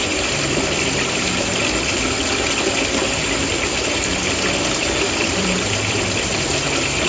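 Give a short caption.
Rock water fountain running, its water trickling and splashing steadily.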